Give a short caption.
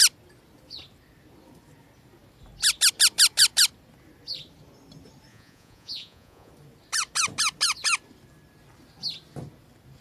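Parakeet calls in a nest box with a chick.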